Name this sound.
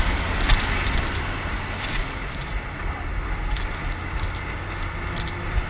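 wind noise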